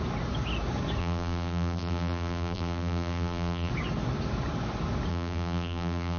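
Outdoor ambience: a steady low rumble with scattered short, high chirps of small birds.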